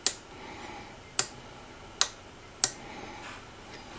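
Four sharp, separate clicks, unevenly spaced, from a Mitutoyo 75–100 mm outside micrometer being closed on a steel bearing race; near silence between them.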